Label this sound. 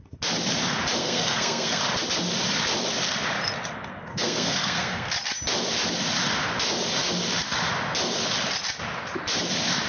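gunfire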